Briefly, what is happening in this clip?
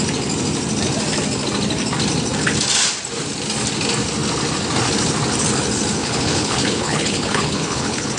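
Engine-driven concrete mixer running steadily as its drum turns, with the clatter of shovels scraping into crushed stone and metal pans knocking together.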